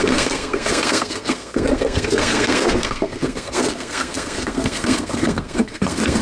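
Crumpled brown packing paper rustling and crinkling as it is handled in a cardboard box, with sharp crackles and the scrape and knock of cardboard flaps; it dies down near the end.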